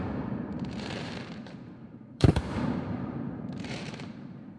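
Aerial fireworks display: a sharp shell burst about two and a half seconds in and another at the very end, each followed by a long rumbling tail, with spells of high crackling between the bursts.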